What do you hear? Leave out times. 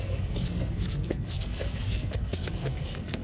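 A golden retriever licking an ice pop.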